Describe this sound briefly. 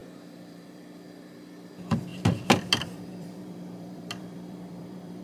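Plastic food packaging crinkling in several bursts as bags are rummaged through and pulled out of a freezer drawer.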